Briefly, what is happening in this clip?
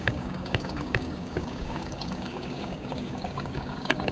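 Water churning and gurgling in a blocked floor-drain pipe as a black drain-clearing tool works inside it, with scattered clicks and knocks.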